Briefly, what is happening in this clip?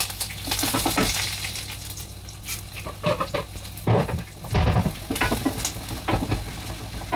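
Peanuts, chopped onion and curry leaves frying in a stainless steel pan, with a steady sizzle and the scrape of a wooden spatula stirring them.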